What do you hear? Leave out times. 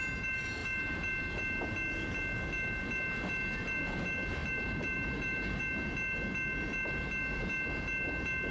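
Double-stack intermodal freight train's cars rolling past: a steady rumble of steel wheels on rail, with a steady high-pitched whine of several held tones over it.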